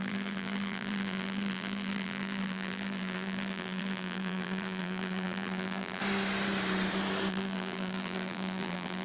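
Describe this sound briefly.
Pro stock pulling tractor's turbocharged diesel engine running wide open under load as it drags the weight-transfer sled.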